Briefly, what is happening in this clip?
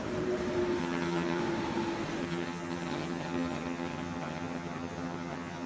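Korail electric multiple-unit commuter train pulling into the station and braking to a stop, with steady wheel-on-rail noise. Its motor whine falls in pitch as it slows.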